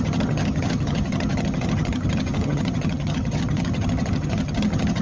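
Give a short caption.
Dragster engine idling loudly with a rapid, even throb while the car creeps forward at low speed.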